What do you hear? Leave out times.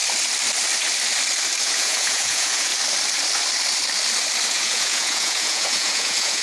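Water falling in thin streams and sheets over a stone cascade wall into a pool below, a steady splashing rush.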